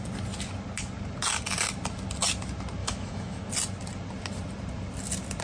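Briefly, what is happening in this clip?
A small paper label being cut and handled: a string of short, crisp snips and rustles.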